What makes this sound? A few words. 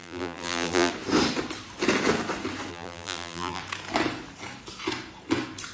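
ice chewing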